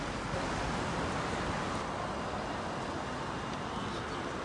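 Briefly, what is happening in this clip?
Street traffic.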